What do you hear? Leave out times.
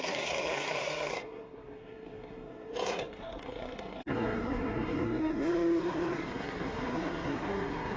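Camaro ZL1's V8 engine heard from inside the cabin at highway speed over road noise, its note rising and falling with the throttle. The sound changes abruptly several times where the footage is cut.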